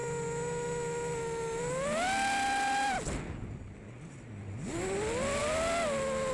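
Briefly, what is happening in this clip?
FPV quadcopter on a 3S battery, its brushless motors and propellers whining through the onboard camera's microphone.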